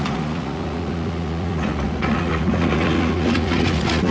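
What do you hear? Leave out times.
Caterpillar 305.5E2 mini excavator's diesel engine running steadily under load while it loads broken asphalt. Several times the slabs scrape and clatter as they are scooped and dumped into the steel bed of a dump truck.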